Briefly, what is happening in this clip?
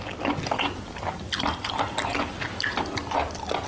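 Close-miked eating sounds.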